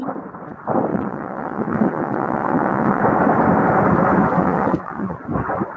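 Loud rushing, rumbling noise over an open microphone on an online call. It swells about a second in, holds steady, and drops off suddenly near the end.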